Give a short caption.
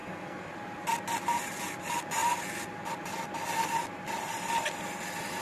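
Turning tool scraping and cutting a jackfruit-wood vase spinning on a wood lathe, an uneven rasping with many short strokes.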